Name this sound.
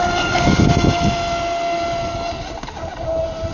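RC boat motor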